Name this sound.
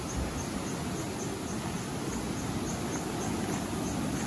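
stream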